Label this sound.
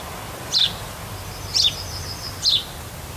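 bird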